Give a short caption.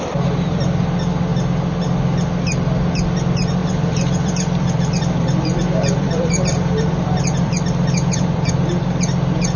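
Rapid, irregular series of sharp, very high-pitched chip notes, typical of a hummingbird calling.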